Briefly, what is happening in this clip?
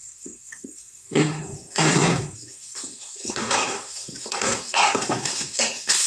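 Metal ladle stirring thick dal khichdi in an open aluminium pressure cooker, scraping and clinking irregularly against the pot's sides and bottom, some strikes with a short metallic ring.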